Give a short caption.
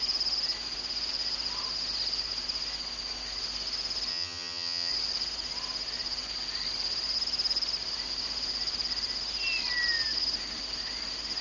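Night insect chorus: a steady, high-pitched trill, with fainter short chirps underneath.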